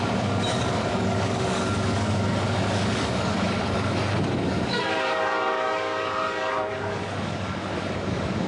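A CN diesel freight train passing close by, its locomotives rumbling over steady wheel-and-rail noise. About four and a half seconds in, the locomotive horn sounds one held note for about two seconds and then cuts off, leaving the lighter rolling of the freight cars.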